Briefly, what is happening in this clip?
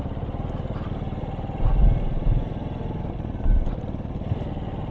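Motorcycle engine running steadily on a rough dirt trail, heard muffled through a microphone clipped inside the rider's helmet. Scattered clicks and rattles from the bike going over bumps.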